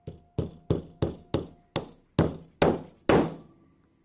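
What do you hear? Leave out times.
Hammer driving rivets through Flexco R2 rivet hinged fastener plates into a conveyor belt held in the R2T applicator tool.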